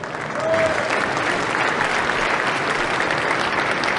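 Large audience applauding, many hands clapping steadily.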